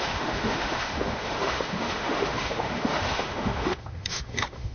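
Water splashing and sloshing around the legs of hunters wading through shallow marsh water. About four seconds in it cuts to a soda can being opened, with two sharp cracks from the pull tab.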